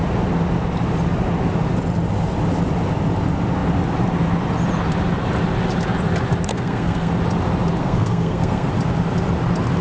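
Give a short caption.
Car driving at speed, heard from inside the cabin: a steady rumble of engine and tyre noise with a low hum.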